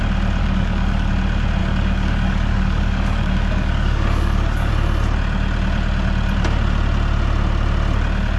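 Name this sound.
tractor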